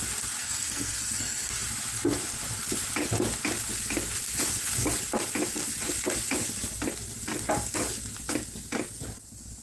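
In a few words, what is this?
frying onion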